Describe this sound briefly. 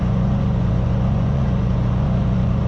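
Bulldozer's diesel engine running steadily at a constant speed, close and loud.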